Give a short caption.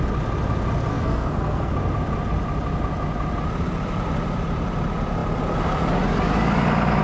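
A pickup truck driving on a snowy road, heard from a camera mounted on its front: steady engine and road noise.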